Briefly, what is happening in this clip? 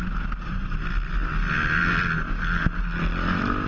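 Motocross bike engine under race load, heard from a camera on the bike, revving up and down repeatedly as the rider accelerates and backs off through the corners and straights.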